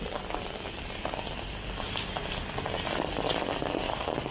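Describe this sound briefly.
Drizzle pattering on an umbrella, with footsteps in crocs on wet pavement.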